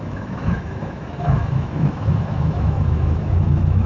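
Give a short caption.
Street traffic: a steady low engine rumble from passing vehicles.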